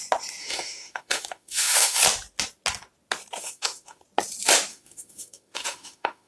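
Cardboard-and-plastic blister packaging of a Hot Wheels die-cast car being torn and crinkled open by hand, in irregular bursts of ripping and crackling. The loudest come about two and four and a half seconds in.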